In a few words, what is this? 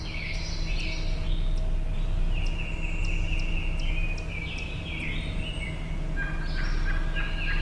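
turkey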